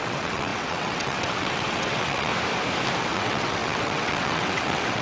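Steady, even hiss of rain falling outside the garage.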